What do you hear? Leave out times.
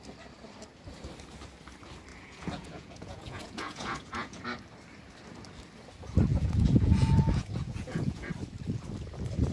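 Farmyard poultry among a flock of Muscovy ducks, with a few short calls and scattered knocks and rustles.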